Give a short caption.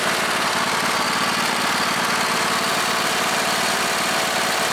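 Husqvarna YTH2448 lawn tractor's Briggs & Stratton engine running steadily at an even pitch.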